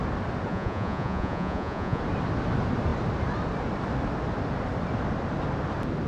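Steady low rushing noise of wind and sea surf.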